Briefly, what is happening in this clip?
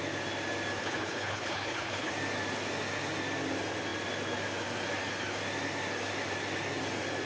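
Electrolux SilentPerformer Cyclonic bagless canister vacuum (650-watt motor) running steadily while its Numatic Airo Brush turbo head is pushed back and forth over a thick rug. A high whine over the rushing air wavers and dips briefly now and then.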